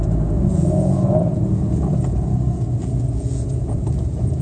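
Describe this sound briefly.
Car engine heard from inside the cabin, running with a steady low hum while driving slowly.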